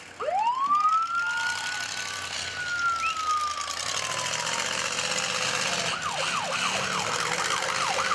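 Siren on a fire-rescue-styled demolition derby car. It rises sharply into a long wail that slowly falls, switches to a short run of fast yelps, then starts another rising wail near the end, over steady background noise.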